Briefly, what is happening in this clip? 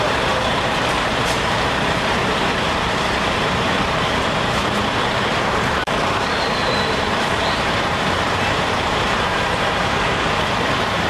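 Steady din of heavy diesel fire apparatus engines running at the fireground, mixed with city street traffic.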